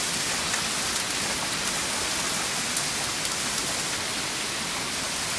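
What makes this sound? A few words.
sleet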